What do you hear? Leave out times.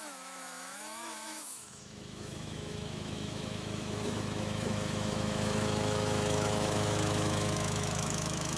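Gas string trimmer running, its engine pitch rising and falling again and again as it is throttled while cutting grass.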